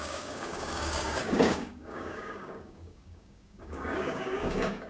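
RC4WD Gelande II D90 scale RC crawler driving in two bursts, its small electric motor and gearbox whirring, with a knock about one and a half seconds in.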